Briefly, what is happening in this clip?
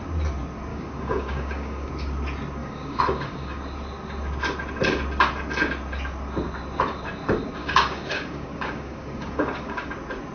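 Cat eating from a ceramic bowl.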